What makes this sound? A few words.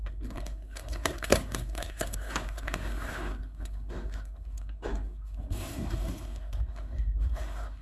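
wrapping paper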